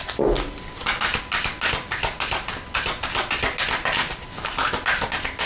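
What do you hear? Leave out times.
A deck of zodiac cards shuffled by hand: a run of quick card flicks and rustles.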